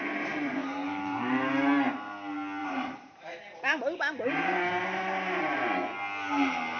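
Cattle mooing: several long, drawn-out calls follow one another and overlap, with a brief lull about three seconds in.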